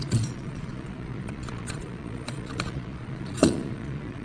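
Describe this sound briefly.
Scattered metal clicks and clinks from a round-knob door lock being turned and handled, its keys jangling in the cylinder.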